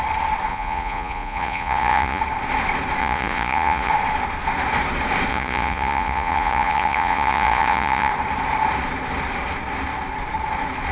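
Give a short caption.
Ride noise of a mountain bike on gravel singletrack: steady rushing of wind on the camera and tyres rolling over loose gravel, with occasional knocks and rattles from the bike over rough ground.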